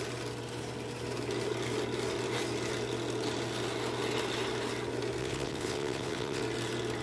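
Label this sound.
drill press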